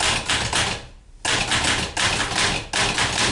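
Vintage manual typewriter being typed on: keys striking in two quick runs of clattering keystrokes, about seven a second, with a short pause between them about a second in.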